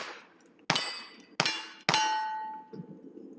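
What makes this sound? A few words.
gunshots on steel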